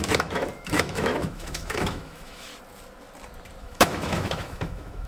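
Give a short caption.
Sledgehammer striking a boat's cut-up deck during demolition: first a stretch of crunching and cracking of broken deck material.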